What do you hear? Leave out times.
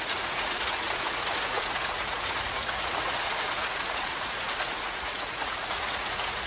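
Steady rain falling, an even hiss of drops that keeps a constant level throughout.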